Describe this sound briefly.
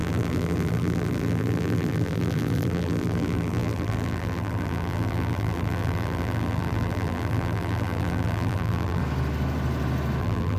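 Denyo diesel generator being started with its key switch: a click.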